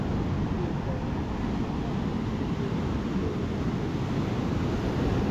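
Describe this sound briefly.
Storm surf breaking on the shore in a steady, dense wash, with wind buffeting the microphone.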